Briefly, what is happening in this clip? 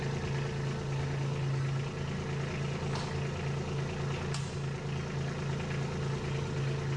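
Kubota compact tractor's diesel engine running steadily.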